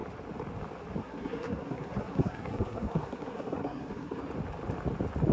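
Wind buffeting the microphone: an uneven low rumble with irregular gusts.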